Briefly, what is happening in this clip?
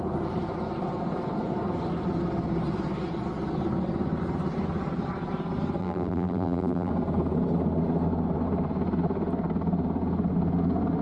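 Military Eurocopter AS532 Cougar helicopter flying overhead, its rotor and turbines making a steady drone.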